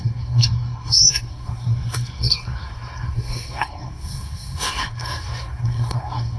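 Short, high chirping calls, the loudest about a second in and a second one at about two and a half seconds, with scattered sharp clicks and a brief rustle from a macaque biting into a ripe mango.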